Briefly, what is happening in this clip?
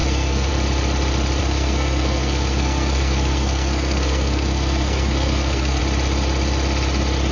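Husky Pro upright air compressor running steadily, its electric motor driving the cast-iron pump as it builds tank pressure toward 100 psi.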